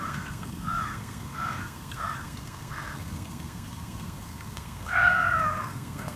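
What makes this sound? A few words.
animal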